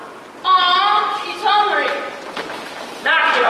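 Young actors speaking lines on stage, picked up from out in the auditorium. One phrase comes about half a second in and another near the end, with a short pause between.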